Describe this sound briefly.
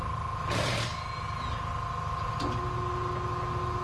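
Pneumatic tire changer working a tire off its rim.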